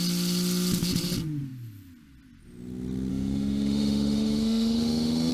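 Porsche 911 GT2 RS twin-turbo flat-six running through an aftermarket Inconel exhaust. It holds a steady note, then falls away about one and a half seconds in; after a brief dip the engine sound returns and climbs slowly and steadily in pitch.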